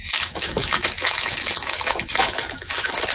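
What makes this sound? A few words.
foil wrapper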